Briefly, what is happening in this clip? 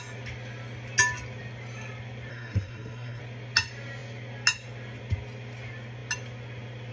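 A utensil clinking against a glass mixing bowl as food is tossed in it: about a dozen sharp, scattered clinks.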